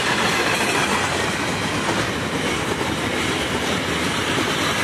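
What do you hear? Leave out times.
NR class diesel-electric freight locomotives approach with an engine hum and a steady high tone that grows louder.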